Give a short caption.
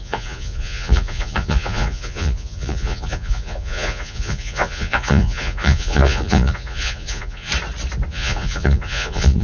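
Plastic pump head of a vacuum brake bleeder being screwed by hand onto its plastic bottle and tightened hard: coarse plastic threads clicking and rubbing, with a few sharper knocks.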